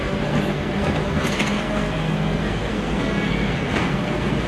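Cabin noise inside a Scania articulated bus under way: a steady engine hum over road rumble, with a few faint rattles.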